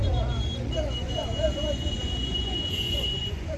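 Bystanders' voices talking over a low rumble of engines and traffic. A steady high-pitched tone sounds for about two and a half seconds, starting about half a second in.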